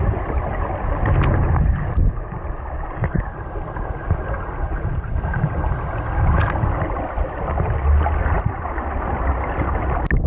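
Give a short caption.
Underwater ambience picked up by an action camera's waterproof housing: continuous muffled rushing and gurgling of water moving over the housing, with low rumbling knocks.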